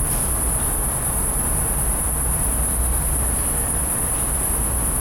a late summer cricket in the backyard at midnight
Berlin, Germany, 4 September 2011